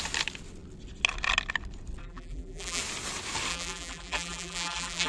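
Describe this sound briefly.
Crunching, rustling and scraping handling noises in irregular bursts with short pauses, as a wooden squirrel feeder is cleared of snow and covered.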